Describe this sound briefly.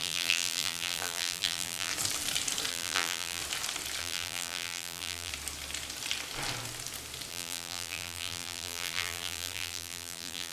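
Breaded chicken cheese fingers deep-frying in hot oil in a steel kadai: a dense, crackling sizzle with scattered pops that gradually quietens.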